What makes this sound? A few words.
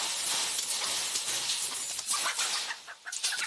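animal calls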